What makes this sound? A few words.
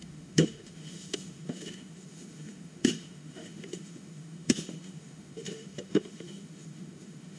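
machete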